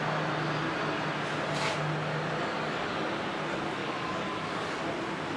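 Steady rush of street traffic noise with a low hum that fades out about two and a half seconds in.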